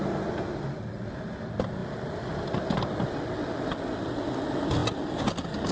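Tractor engine running as the front-end loader works the ground, with scattered clanks and knocks.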